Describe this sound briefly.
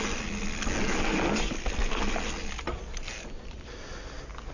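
Mountain bike ridden along a dirt forest trail: tyre noise on the dirt with the frame and chain rattling, and birds chirping now and then.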